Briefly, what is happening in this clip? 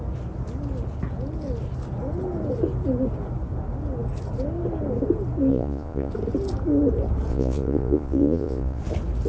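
Domestic pigeons cooing.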